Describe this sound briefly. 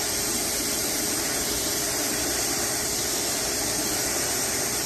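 Wood-Mizer LX250 portable bandsaw mill running, its band blade cutting lengthwise through a large horse chestnut log: a loud, steady sawing and motor noise throughout.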